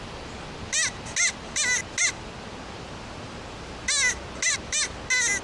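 Arctic hare calls: two runs of about four short cries each, every cry rising and falling in pitch, over a faint steady hiss.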